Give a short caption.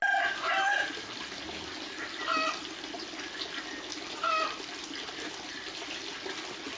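Chickens.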